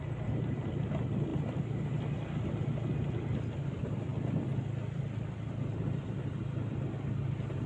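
A vehicle engine running steadily at a constant low hum, with wind rushing over the microphone.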